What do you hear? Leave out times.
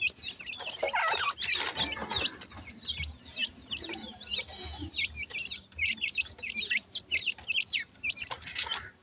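A group of young francolins (teetar chicks) calling constantly with many short, high chirps and peeps while they feed. Crumbly soil rustles and crackles as it is broken up and the birds peck through it.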